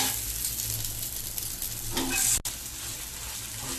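Adai batter sizzling in oil on a cast-iron dosa tawa, while a steel spatula scrapes under it and flips it over.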